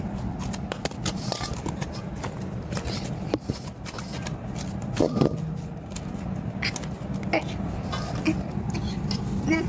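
Hands squishing and kneading sticky slime mixed with foam beads, making irregular wet squelches and crackly clicks over a steady low hum.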